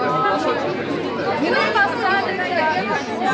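A crowd of people talking over one another, several voices at once with no single voice standing out.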